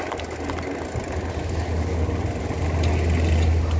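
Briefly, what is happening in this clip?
Bicycle rolling over pavement.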